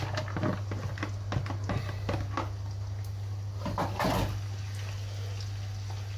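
A spatula scraping and tapping chopped onion out of a plastic tub into a frying pan, then stirring it in the pan: scattered light taps and clicks, with a louder clatter about three and a half seconds in, over a steady low hum.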